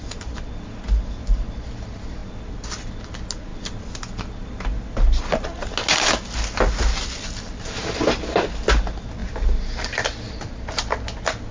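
Hands handling trading cards and a cardboard hobby box on a table: scattered clicks and taps, a longer sliding rustle about halfway through, and a low thump near the end.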